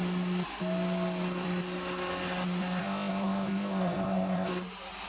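CNC router milling wood: the stepper motors hum in steady tones that stop briefly and change pitch as the axes move, over the constant hiss of the rotary tool spindle cutting.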